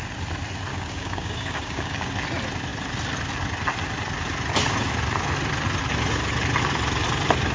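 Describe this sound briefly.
A pickup truck's engine pulling under load up a steep unpaved hill, growing louder as it comes close and passes.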